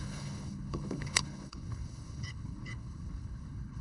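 Baitcasting reel cranked on a crankbait retrieve, a steady mechanical whirr that stops about one and a half seconds in, with a sharp click just before it stops and two short high beeps near the end.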